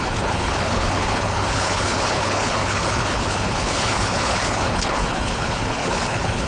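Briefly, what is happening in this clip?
Hurricane-force wind and driving rain heard from inside a moving car, as a steady rushing noise over the car's engine and tyres on the flooded road.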